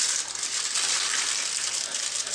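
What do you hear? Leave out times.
Aluminium foil crinkling and crackling as it is pressed and folded over a piece of cork.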